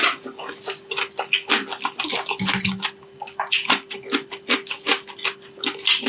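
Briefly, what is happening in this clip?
Close-miked eating of crispy deep-fried pork mesentery (chicharon bulaklak) with rice: crunching bites and chewing.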